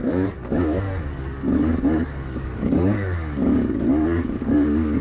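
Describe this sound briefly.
2013 KTM 200 XC-W two-stroke single-cylinder engine revving hard and dropping back over and over under quick throttle changes while the bike is ridden.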